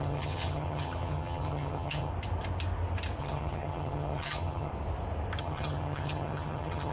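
Ratchet wrench clicking in short, irregular runs as it undoes the lower-unit bolts on a Yamaha F115 outboard, over a steady low hum.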